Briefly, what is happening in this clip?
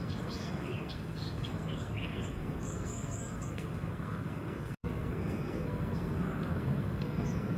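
Small birds chirping and calling now and then, short high notes over a steady low background rumble.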